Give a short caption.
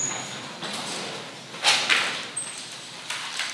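A classroom emptying.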